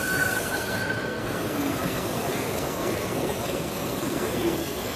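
A steady mechanical running noise with a thin, high whine during the first second and a half, from the small electric drive of an RC model tractor.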